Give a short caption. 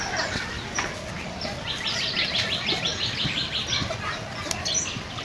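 Small birds chirping and calling.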